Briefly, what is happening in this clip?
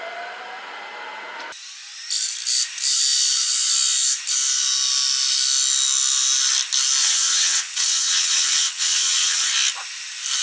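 Bowl gouge cutting a spinning wooden lid on a Grizzly wood lathe: a loud, steady hiss of wood being sheared into shavings, in long runs broken by short pauses as the tool comes off the cut.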